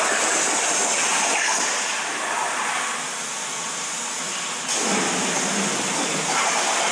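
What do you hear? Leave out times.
Plasma cutter cutting over a water table: a loud, steady hiss of the arc and air.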